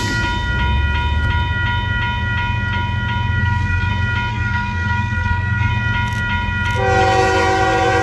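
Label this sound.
train horn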